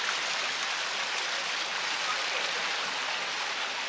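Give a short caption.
Rainforest stream rushing over rocks.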